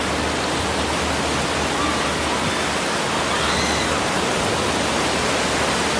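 Ocean surf breaking and washing over a shallow sandy beach, a steady rush of waves.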